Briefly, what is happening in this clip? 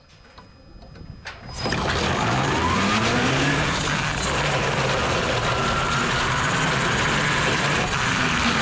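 Onboard sound of a Maurer Spike coaster car running along its track: wind rushing over the microphone, with the car's electric drive whining underneath, its pitch rising and falling as the car speeds up and slows.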